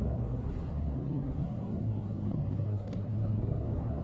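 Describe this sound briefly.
Motorcycle engine running while riding, a low steady note that shifts up and down a few times as the throttle changes, over road and wind noise.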